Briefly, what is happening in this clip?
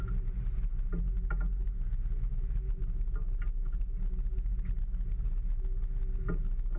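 Steady low rumble of a small fishing boat's engine idling, with scattered short clicks and knocks over it.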